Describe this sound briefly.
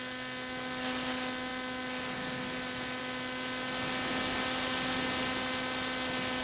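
Electric motor and propeller of an FX-61 flying wing, heard from a camera on board.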